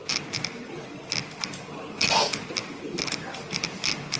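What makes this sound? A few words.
keyboard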